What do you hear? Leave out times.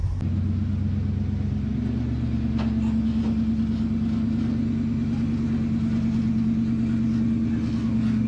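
Ford Bronco's engine running steadily at a constant pitch while it tows a car trailer loaded with another Bronco.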